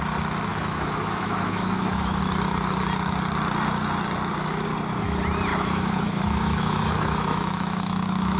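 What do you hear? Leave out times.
Chinese 90cc ATV engine running with its pitch shifting as it circles on gravel, with tyres crunching over the stones.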